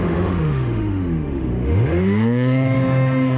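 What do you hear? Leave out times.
Turbocharged 2018 Ski-Doo 850 two-stroke twin snowmobile engine under way.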